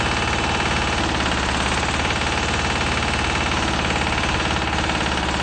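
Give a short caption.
Engine of a rail maintenance machine running steadily at an even speed, with a rapid, regular pulse.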